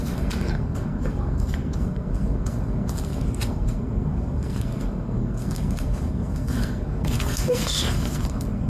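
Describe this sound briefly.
Small plastic zip bags of diamond-painting drills being handled and set down, with light crinkling and scattered small clicks.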